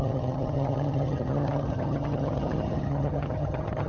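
Touring motorcycle's engine running steadily under way, heard from the pillion seat, with wind noise on the microphone.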